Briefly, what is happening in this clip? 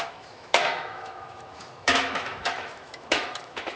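A metal lid being set and knocked down onto the metal drum of a Moultrie tripod deer feeder: several clanging knocks, each with a short metallic ring.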